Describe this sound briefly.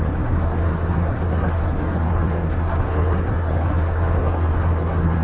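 Light aircraft's engine and propeller droning steadily, heard inside the cabin in flight: a loud, unchanging low hum.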